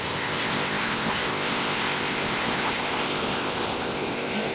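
Steady rush of a small mountain stream cascading over rocks, an even sound of running water.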